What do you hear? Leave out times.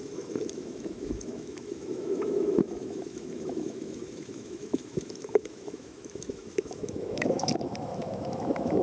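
Sea water sloshing and gurgling around a camera held at the surface, with irregular splashes and knocks, and a muffled sound while the camera is under water.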